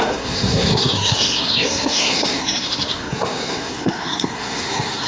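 Small songbirds singing and chirping in quick, high trills, with a few soft clicks close by.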